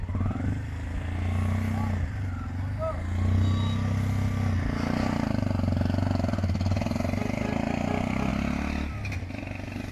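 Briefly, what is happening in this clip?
Traffic on a narrow rural road: vehicle engines passing, with two louder swells as vehicles go by close.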